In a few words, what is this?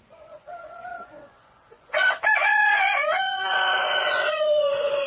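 rooster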